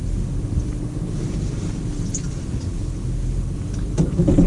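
Toyota 4Runner's 4.0-litre V6 and drivetrain rumbling steadily from inside the cabin as Crawl Control creeps the SUV up a slippery hill in four-low, metering throttle and wheel slip by itself. A few short knocks come near the end.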